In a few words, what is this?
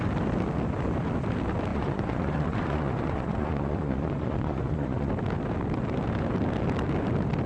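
wind noise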